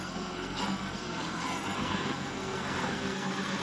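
Diesel engine of a light Mitsubishi truck running as it drives past close by, its steady hum fading soon after the start, with more truck engine noise further off.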